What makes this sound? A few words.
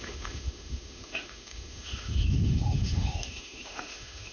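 puppy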